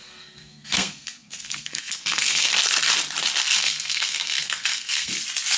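Blue protective plastic film crackling and crinkling as it is peeled off sheet aluminium. One sharp crackle comes about half a second in, then steady crackling.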